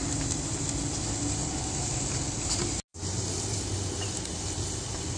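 Steady low rumble of outdoor background noise, with a few faint light clicks. The sound cuts out completely for a split second about halfway through.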